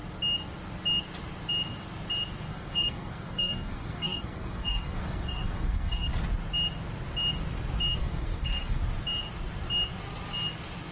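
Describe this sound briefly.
Forklift engine running under the load of a heavy bandsaw.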